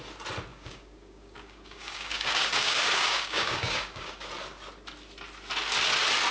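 Sheets of newspaper being crumpled and stuffed into leather boots, in two spells of crinkling: one about two seconds in, lasting about a second, and another starting near the end.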